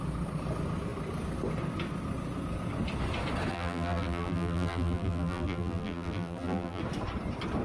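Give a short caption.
JCB backhoe loader's diesel engine running steadily as the machine moves and works.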